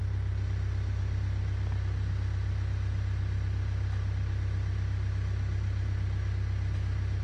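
Engine of a Case rough-terrain forklift idling steadily with a deep, even hum while its forks hold a combine rotor.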